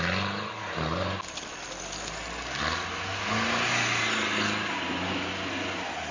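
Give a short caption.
Off-road jeep engine revving hard.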